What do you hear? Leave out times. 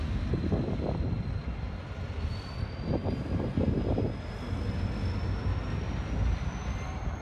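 Freight train of container wagons, hauled by 81 class diesel locomotive 8102, rolling past with a steady rumble.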